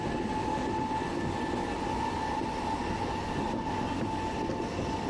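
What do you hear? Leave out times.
Interior of a JR Sobu Line Rapid E217-series commuter train running at speed: a continuous rumble of wheels on rail with a steady high hum over it.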